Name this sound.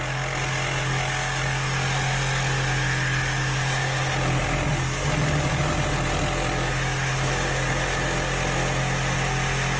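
reciprocating saw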